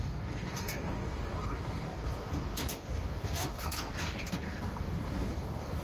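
Steady low rumble of heavy engines running at a landfill, mixed with wind on the microphone, with a few sharp clicks and knocks about two and a half to three and a half seconds in.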